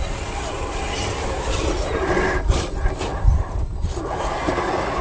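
Axial SCX10 scale RC crawlers climbing a sandy rock ledge: their small electric drivetrains and tyres grind and scrape over sand and stone, with a few sharp clicks, while wind rumbles on the microphone.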